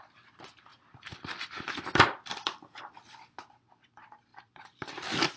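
Pages of a hardcover picture book being turned by hand: paper rustling and crackling in two bursts, the first about a second in with a sharp crackle, the second near the end.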